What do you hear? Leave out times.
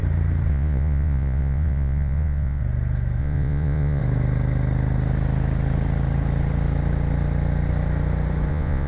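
Triumph Bonneville T120 parallel-twin engine running under way.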